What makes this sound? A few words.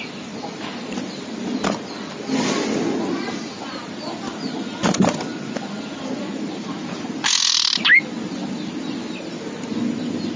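common iora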